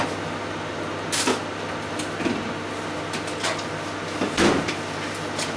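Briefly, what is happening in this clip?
Daewoo microwave oven running with a steady hum, broken by a few short sharp knocks or pops.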